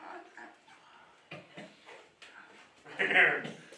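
A man's wordless vocal sounds: short intermittent utterances without clear words, then a loud voiced burst about three seconds in.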